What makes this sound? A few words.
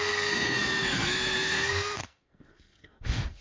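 drill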